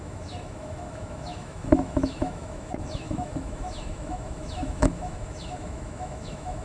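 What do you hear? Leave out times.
Tropical outdoor ambience.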